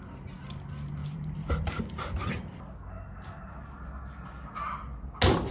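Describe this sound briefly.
Kitchen knife slicing through raw chicken breast on a wooden cutting board: scattered light clicks and taps of the blade against the board.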